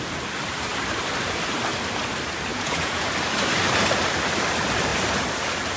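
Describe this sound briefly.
Small sea waves washing and lapping against a rocky shore.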